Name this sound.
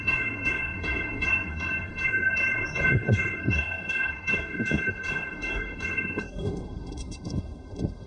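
crossing bell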